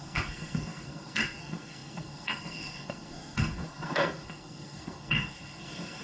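Wooden rolling pin rolling out cookie dough on a countertop, with seven short sharp knocks, about one a second, as the pin is pushed back and forth.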